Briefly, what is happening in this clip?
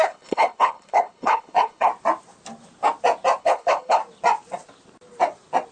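Chickens clucking in long runs of quick clucks.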